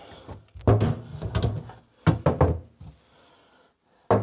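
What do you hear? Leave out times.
Irregular knocks and thunks of parts and tools being handled against the wooden sink cabinet while an under-sink water filter is fitted to the cabinet wall.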